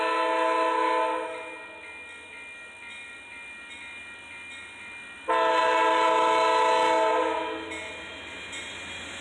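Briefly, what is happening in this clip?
A railroad crossing bell rings steadily while a train approaches.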